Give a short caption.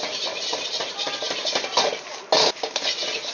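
Metal ladle scraping and clanging rapidly against a wok as fried rice is stir-fried, with frying sizzle underneath.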